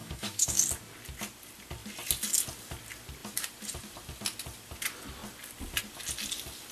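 Half a lemon being squeezed by hand while a kitchen knife is twisted into its flesh to force out the juice: irregular small clicks and short wet squeezing sounds.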